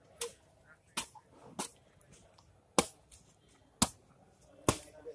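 Asian elephant feeding on palm fronds: a series of sharp cracks and snaps, about six in a few seconds, as it breaks the frond stalks with its trunk.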